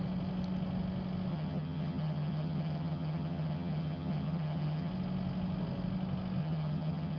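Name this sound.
skid steer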